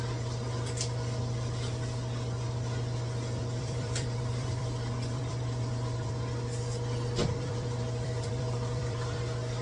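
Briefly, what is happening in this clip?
Steady electrical hum of an induction cooktop heating a frying pan.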